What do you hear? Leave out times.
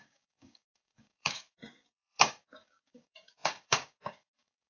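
Scattered light clicks and knocks of hands handling an opened Amiga 1011 floppy drive, its plastic case and drive mechanism and the cable connector at the back. There are about a dozen of them.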